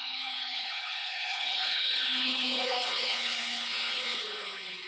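Brushless electric motor and 6-inch propeller of a foam RC plane whining in a fly-past, growing louder to a peak about halfway through, then dropping in pitch and fading as it moves away.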